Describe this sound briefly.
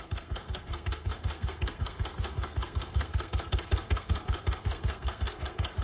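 Lister A single-cylinder stationary engine running through a tall upright exhaust pipe, with an even, rapid exhaust beat.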